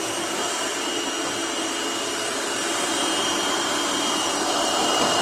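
Electric stand mixer running steadily, a motor hum with a thin high whine, whipping chantilly (whipped cream) until it turns firm.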